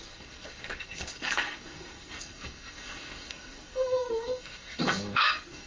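Siberian husky puppies playing and scuffling together, with a short whine about four seconds in and a brief sharp yip just after it, the loudest sound.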